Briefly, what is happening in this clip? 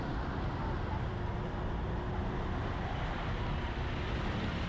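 Steady road traffic noise from passing vehicles.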